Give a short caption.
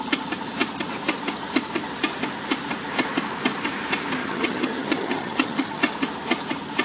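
1920s American Blower Co. vertical 7x7 double-acting steam engine running on a test run.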